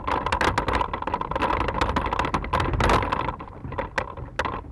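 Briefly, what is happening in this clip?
Trailer tyres rolling backward over gravel, crunching and crackling.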